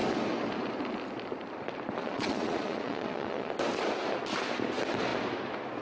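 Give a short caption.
Fireworks and firecrackers going off.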